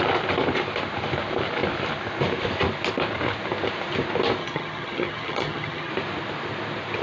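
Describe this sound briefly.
Stiff plastic packaging crinkling and crackling as it is handled.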